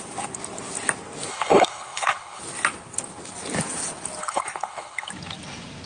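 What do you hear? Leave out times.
Rusty steel parts being lifted out of a tub of soaking liquid: splashing and dripping, with a few sharp metal clicks and knocks.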